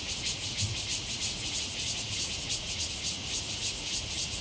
Rueisuei Township, Hualien County - Cicadas sound
Cicadas sound
Zoom H2n MS+XY